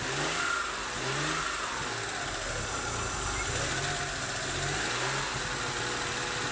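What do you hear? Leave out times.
Daewoo Matiz engine running and being blipped several times, its pitch rising and falling.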